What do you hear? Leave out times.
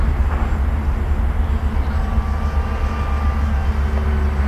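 Steady wind noise on the microphone, with the faint whine of a small RC flying wing's electric motor and propeller flying high overhead.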